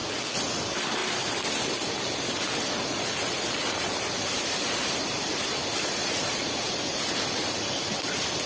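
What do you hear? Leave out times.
Steady high hiss of insects in the undergrowth, pulsing faintly and regularly.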